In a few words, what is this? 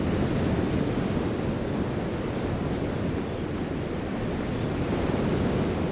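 surf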